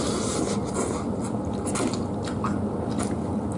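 Someone chewing crunchy fried spring rolls and rice noodles close to the microphone: faint, irregular crisp crunches, a few each second.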